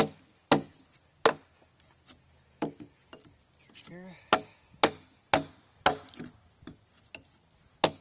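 Framing chisel struck with a mallet, chopping out a mortise in a hewn timber beam: sharp wooden knocks about two a second, in runs of four with short pauses between.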